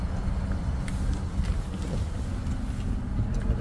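Steady low rumble and hum inside a parked 2018 Genesis G90's cabin, with a faint steady tone that drops away about halfway through and a few light clicks.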